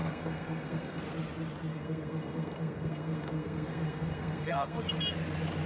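Steady drone of a bus engine heard inside the passenger cabin, with a short rising tone near the end.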